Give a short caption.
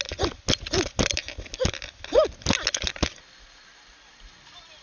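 Running footfalls and knocks picked up through a helmet-mounted camera, irregular and sharp, with a few short shouts from people nearby.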